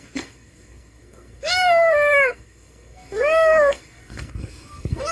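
Kitten meowing three times, each call a drawn-out cry that sags in pitch at the end, with the last one starting near the end. Faint bumps of handling come between the calls.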